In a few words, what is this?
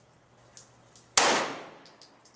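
gunshot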